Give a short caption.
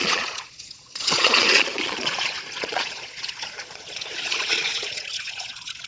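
Shallow muddy water splashing and trickling in irregular bursts as a woven bamboo basket and hands are worked through it, with water running back out of the basket when it is lifted.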